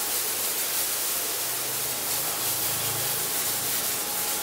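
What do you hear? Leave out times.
Steady hiss of background noise with a faint low hum; no distinct sound stands out.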